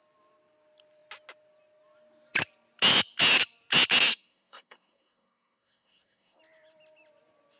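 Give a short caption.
Black francolin calling.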